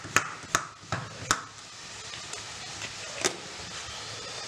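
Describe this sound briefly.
A hand vegetable peeler scraping down a white radish (mooli) in short strokes, each ending in a sharp click.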